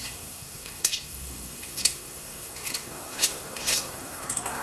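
Short metallic clinks at irregular intervals, about seven or eight in all, as 70 mm intake manifold bolts are dropped into their holes in the intake manifold.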